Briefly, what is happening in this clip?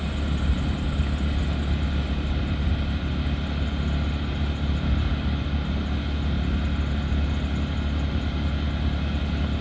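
Steady low machine hum, even and unchanging in pitch.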